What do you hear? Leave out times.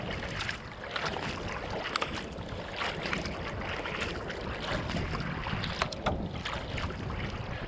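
Water rushing and splashing against the bow of a Fenn Bluefin-S surfski as it moves through light chop, with frequent short splashes, and a low rumble of wind on the microphone.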